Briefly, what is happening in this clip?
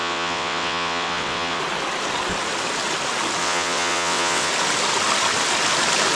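Small mountain stream rushing and splashing over rocks in low cascades, a steady wash of water.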